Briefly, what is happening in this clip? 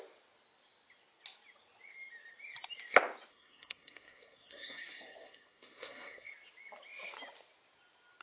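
A kitchen knife cutting tomato on a wooden board, with a few sharp knocks.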